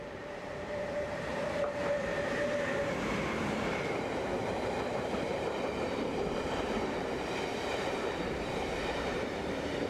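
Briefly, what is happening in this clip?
Electric train running past on the line.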